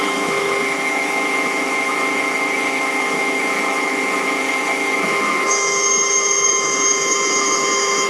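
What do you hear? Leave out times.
Metal lathe running while a threading bar single-point cuts an internal thread in a metal nut: a steady gear and motor hum.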